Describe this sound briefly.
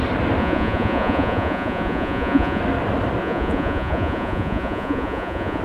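Twin jet engines of a Boeing 777 freighter at takeoff thrust during the takeoff roll and lift-off. A steady loud jet noise carries whining tones that slowly fall in pitch.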